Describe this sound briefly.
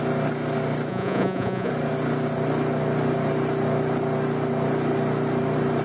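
Homemade combination belt-disc sander, driven by a half-horsepower 1725 RPM motor, running steadily with a steady hum.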